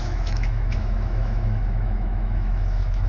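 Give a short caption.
Hino J08 7.6-litre inline-six diesel idling steadily, with a few sharp clicks.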